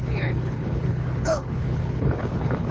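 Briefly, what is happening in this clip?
Four-wheeler (ATV) engine running steadily while riding along a dirt trail.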